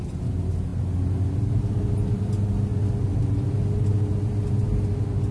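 Shuttle vehicle's engine running steadily under the cabin while it drives down a narrow mountain road, a low even hum heard from inside, with a few faint ticks or rattles.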